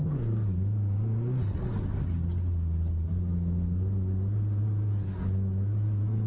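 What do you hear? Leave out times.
Dodge Neon SRT-4's turbocharged 2.4-litre four-cylinder engine under hard driving, heard from inside the cabin. The revs climb and drop several times, with steadier stretches between, as it accelerates and slows through an autocross course.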